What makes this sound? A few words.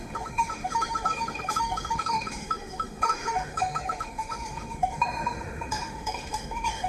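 sheep bell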